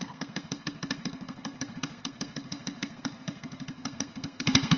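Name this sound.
go-kart engine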